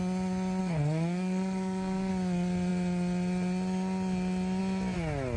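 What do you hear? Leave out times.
Stihl two-stroke chainsaw running at high revs while cutting through a rain tree (Trembesi) trunk.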